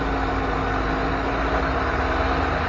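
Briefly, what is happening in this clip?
Truck engine running steadily.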